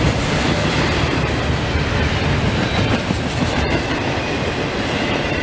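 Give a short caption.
Double-stack intermodal container cars of a CSX freight train rolling past, a loud steady rumble with the clickety-clack of steel wheels on the rails.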